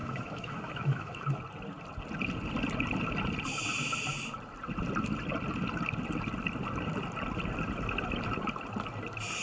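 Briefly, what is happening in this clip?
Scuba breathing through a regulator, heard underwater.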